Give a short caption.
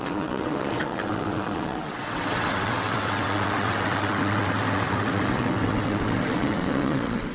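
Fendt 939 Vario tractor engine running steadily under heavy load while pulling a deep plough through the soil.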